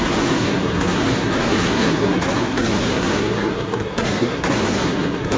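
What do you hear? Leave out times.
Fireworks display.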